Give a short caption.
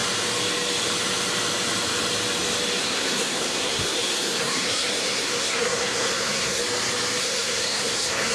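Bissell upholstery cleaner's suction motor running steadily with a constant whine as its hand tool is worked over the car seats.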